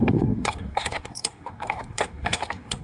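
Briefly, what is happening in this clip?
Hi-Lift farm jack being pumped by its handle to pull a chained tree stump out of the ground: an irregular series of sharp metallic clicks and clanks from the jack's climbing mechanism on its steel bar and the chain around the stump.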